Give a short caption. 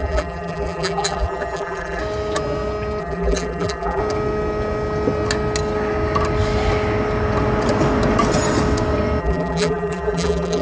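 Steel open-end wrench ticking and clicking against the brake-line flare nuts on an ABS hydraulic unit as the nuts are snugged down by hand. Scattered sharp metal clicks sound over a steady hum.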